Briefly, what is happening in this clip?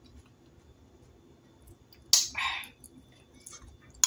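Close-up eating of soft silken tofu: wet chewing and mouth sounds in short bursts.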